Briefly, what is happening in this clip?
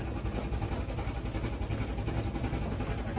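Vale of Rheidol Railway narrow-gauge steam tank locomotive running along the line, heard from its footplate: a loud, steady, fast rattle and clatter with no let-up.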